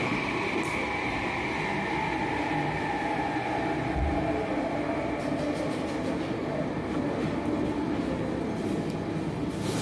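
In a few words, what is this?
machine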